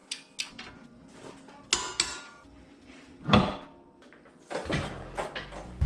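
Metal clicks and clanks of hand tools on a Jeep Wrangler's front brake caliper and wheel, with one heavy thump about halfway through. Near the end a vehicle engine comes in suddenly and runs steadily.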